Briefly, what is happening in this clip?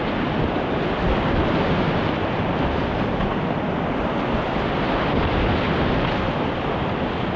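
Steady rush of whitewater on a steep boulder-strewn creek rapid, loud and close.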